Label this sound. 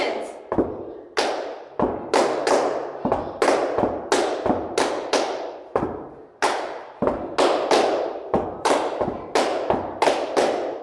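clapping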